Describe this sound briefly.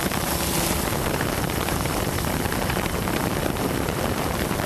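Steady buzz of a quadcopter drone's motors and propellers, picked up by the camera mounted on the drone itself, mixed with wind noise on the microphone.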